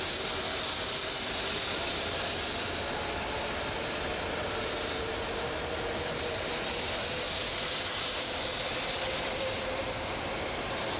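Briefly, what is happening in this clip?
Shinkansen train pulling away and accelerating: a motor whine climbs steadily in pitch over the rush of wheels and air.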